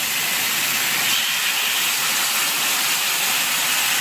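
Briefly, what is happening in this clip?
Marinated chicken breasts sizzling loudly in hot olive oil on a ridged grill pan, a steady even hiss.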